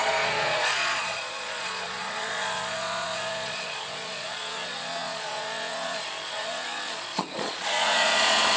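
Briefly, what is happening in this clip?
Homemade mini drill, a small DC motor in a PVC pipe, whining as it drills into a piece of wood. Its pitch sags and recovers as the bit is pressed in.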